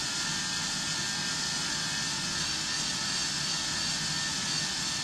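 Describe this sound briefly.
Steady whirring rush of a stationary bicycle ergometer, its brake drum spun by the chain as the rider pedals hard.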